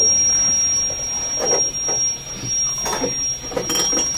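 Glass tea cups clinking on a metal tray as it is set down, then a few soft handling sounds, over a thin steady high-pitched whine.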